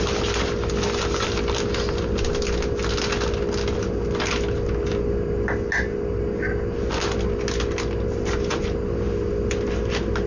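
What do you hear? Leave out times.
Light taps, rattles and a few sharp clinks of a measuring cup against a glass canning jar as raisins are scooped and dropped in, over a steady background hum.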